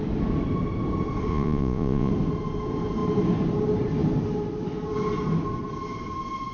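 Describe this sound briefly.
RATP MF77 metro train running through the station.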